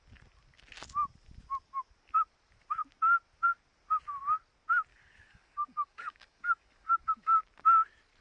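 A person whistling a short tune: about twenty brief, clear notes at shifting pitches, one dipping and rising again, in an uneven rhythm.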